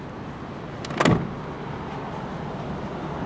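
A light click and then a single solid thump just under a second in, over steady outdoor background noise.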